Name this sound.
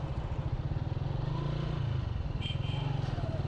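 motorcycle engine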